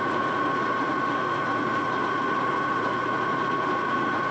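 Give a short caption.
Vertical milling machine spindle running with a steady high whine while an end mill cuts the inside wall of a welded aluminium Harley-Davidson Knucklehead crankcase, fed around on a rotary table.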